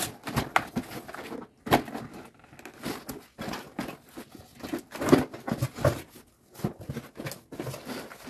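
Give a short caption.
Cardboard toy box and its packaging being handled and opened: irregular crinkling, tearing and short knocks.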